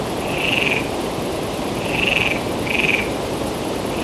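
Frogs croaking: three short high-pitched calls, each about half a second long, the last two close together, over a faint steady background hiss.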